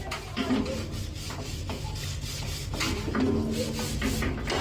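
Large aluminium cooking pots being scrubbed by hand, a rough rubbing and scouring on the metal, with a few light clanks of the pots that ring briefly, about a second in and again past the middle.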